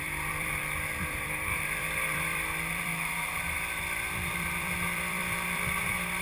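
Motorboat engine picking up speed, its pitch rising for the first moment and then holding steady at speed. The wake rushes and churns under it, with low gusts of wind on the microphone.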